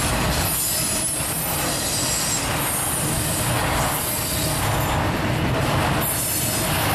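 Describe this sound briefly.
Intermodal freight cars (trailers on flatcars and double-stack container well cars) rolling past close by: a steady rumble of steel wheels on rail with repeated clicks over rail joints and a high-pitched wheel squeal.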